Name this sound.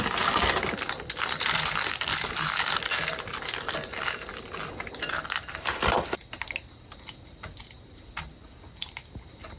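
handling noise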